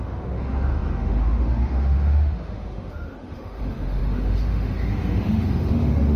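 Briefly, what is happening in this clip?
Diesel engine of a coach bus pulling away and fading down the street.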